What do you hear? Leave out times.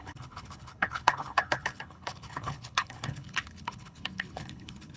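Stiff-bristled paint brush scrubbing dirty plastic saw housing parts in a basin of soapy water, with irregular scratchy strokes and water sloshing.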